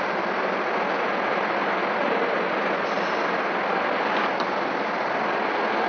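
Steady rushing background noise with a faint low hum underneath, and one small click a little past the middle.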